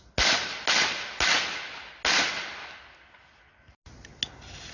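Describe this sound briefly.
Arka Tiger Thunder firecrackers going off.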